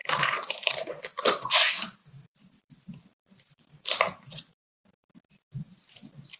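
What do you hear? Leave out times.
Scissors cutting paper, with the paper crackling as it is handled.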